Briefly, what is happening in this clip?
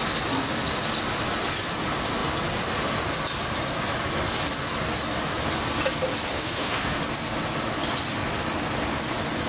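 Beef steaks sizzling steadily in hot oil in a stainless steel pan as they sear.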